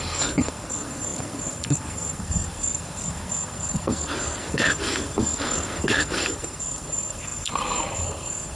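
Crickets faintly chirping in a steady, high, pulsing trill over near silence, with a few brief soft clicks scattered through it.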